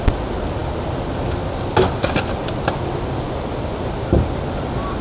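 Knocks and thumps on a wooden board fence as someone grips its top and climbs it, the heaviest thump near the end, over a loud steady noise.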